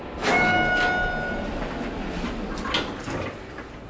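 An elevator chime rings once, a single ringing tone about half a second in, followed by the rumble of the elevator's stainless-steel doors sliding open, with a sharp click near the end.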